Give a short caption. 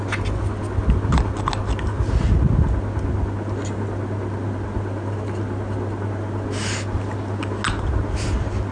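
Small clicks and taps of a paint pot and brush being handled at a hobby desk.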